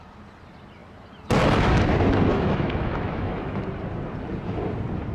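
Demolition explosive charges detonating in the smokestack of a trash incinerator: a sudden loud blast about one and a half seconds in, followed by a long rolling rumble that fades slowly.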